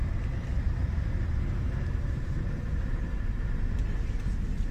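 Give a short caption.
Vehicle engine running steadily with road noise, heard from inside the cab while driving on a snow-covered track: a continuous low rumble.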